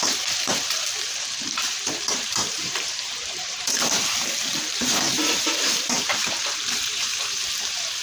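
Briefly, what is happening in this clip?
Chicken masala frying and sizzling in an aluminium kadai, stirred with a metal spatula that scrapes and clinks against the pan over and over.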